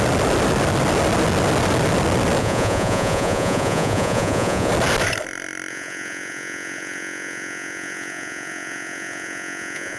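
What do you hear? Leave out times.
Onboard a twin-motor electric model plane.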